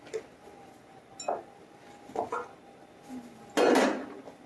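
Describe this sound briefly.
Paper butter wrappers crinkling and peeling in several irregular bursts as sticks of butter are unwrapped.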